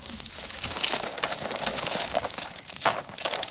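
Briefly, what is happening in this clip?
Small twig campfire catching: dry kindling crackling and popping as it lights, with twigs being handled and pushed into the flames.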